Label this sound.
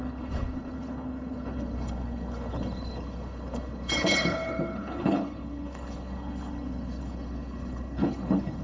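excavator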